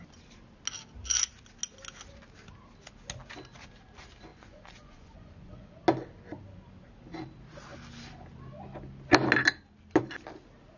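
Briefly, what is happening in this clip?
Steel bearing-puller parts clinking and clicking against each other and the hub motor's metal side cover as a collet puller is fitted into the 6003 bearing and its sleeve, threaded rod and nut are assembled by hand, to pull out the bearing.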